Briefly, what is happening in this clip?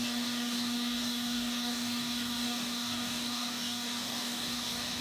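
iOptron CEM26 equatorial mount's motors whining steadily as it slews the telescope under hand-controller command.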